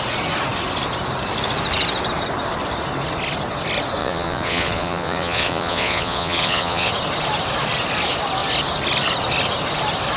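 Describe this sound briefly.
A flock of white-cheeked starlings calling.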